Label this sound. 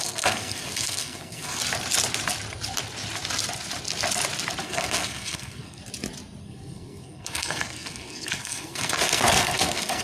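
leaves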